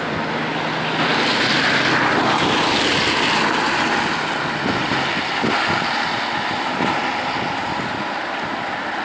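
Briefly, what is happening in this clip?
Lifeboat launch tractor's diesel engine running as it moves the Atlantic 75 lifeboat on its trailer up the slipway, with gusting wind on the microphone.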